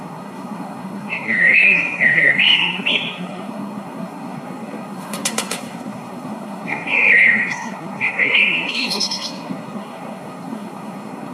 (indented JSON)
{
  "title": "Former radiofonia studio, Kraków, Poland - (123 ORTF) Blackbird and Pigeon",
  "date": "2017-05-10 15:17:00",
  "description": "Stereo recording made from a window of a former radiofonia studio. Blackbird singing with some sound from a pigeon and wings flapping.\nRecorded with Soundman OKM on Sony PCM D100",
  "latitude": "50.04",
  "longitude": "19.94",
  "altitude": "204",
  "timezone": "Europe/Warsaw"
}